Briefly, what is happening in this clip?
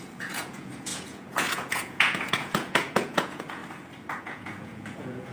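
A few people clapping.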